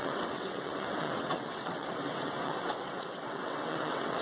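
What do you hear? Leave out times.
A steady, rain-like hiss with no clear strokes, rising and falling a little in loudness.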